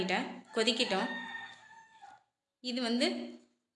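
A woman speaks in short phrases. About a second in, a rooster crows behind her, a long held call that fades out over about a second.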